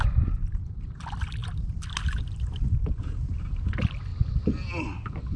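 A hooked crappie splashing at the surface beside the boat as it is reeled in: a few short, irregular splashes over a steady low wind rumble on the microphone.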